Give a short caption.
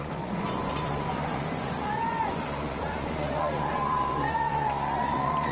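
Diesel engines of an Arjun 555 and a Kubota 5501 tractor running hard under load as they pull against each other in a tug-of-war, with a crowd shouting over them.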